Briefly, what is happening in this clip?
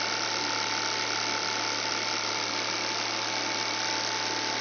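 Cine film projector running steadily: a continuous mechanical whir over a constant low hum.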